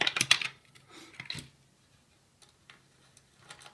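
Small screws and the plastic cover plate over a diffuser's ceramic disc being worked loose and lifted off by hand. There is a burst of clicks and rattles in the first second, a smaller rattle a second later, then a few light ticks.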